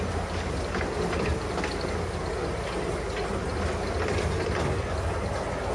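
Narrow-gauge passenger train carriage running along the track: a steady rumble of the wheels, with scattered sharp clicks as they pass over rail joints.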